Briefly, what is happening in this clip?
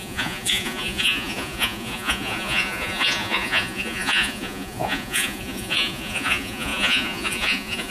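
Close-miked chewing and lip smacking as someone eats a seafood boil in butter sauce, with many short, sharp smacks throughout.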